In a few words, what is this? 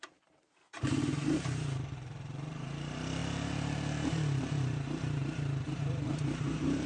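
motorcycle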